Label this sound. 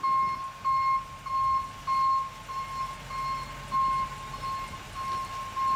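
backup alarm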